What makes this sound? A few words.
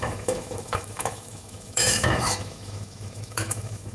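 spoon and pot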